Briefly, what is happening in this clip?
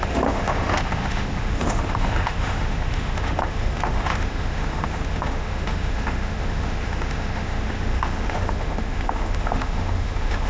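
Outdoor ambience.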